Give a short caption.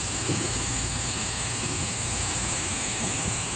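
Steady hiss with a low hum underneath from a powered-up CNC horizontal machining center standing idle, with no cutting, tool change or pallet change heard.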